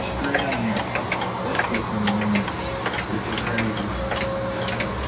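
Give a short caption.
Seth Thomas King Bee clock ticking steadily.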